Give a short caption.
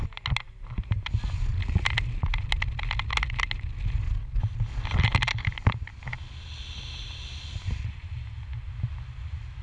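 Wind buffeting a handheld action camera's microphone on a parasail in flight.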